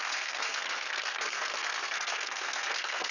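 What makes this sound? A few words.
audience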